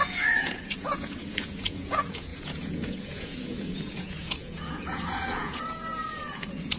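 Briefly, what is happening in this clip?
Chickens calling several times in the background, clucking and crowing. Close by are repeated clicks and knocks of shellfish and a spoon being handled while eating.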